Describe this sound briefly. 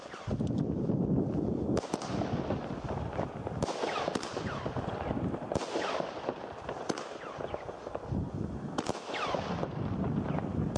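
Weco Detonator firework battery firing, shot after shot launching and bursting.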